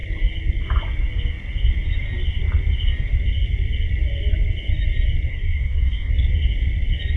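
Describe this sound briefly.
A chorus of crickets trilling steadily, with a faint pulse, over a low steady rumble.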